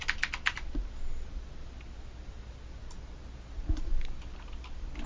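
Computer keyboard being typed on: a quick run of about eight keystrokes, then a few scattered single clicks.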